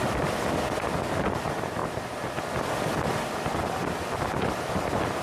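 Jetboat under way at speed: wind buffeting the microphone over a steady rush of water and engine noise.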